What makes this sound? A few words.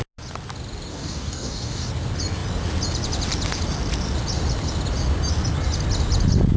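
songbird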